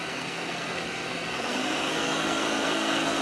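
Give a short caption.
Countertop blender pureeing boiled potatoes with their cooking water.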